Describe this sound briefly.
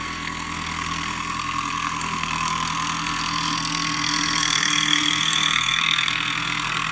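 LKT-81 forestry tractor's diesel engine running as the machine drives through the snow, fading in and getting steadily louder.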